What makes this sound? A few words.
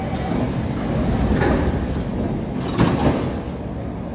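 sliding door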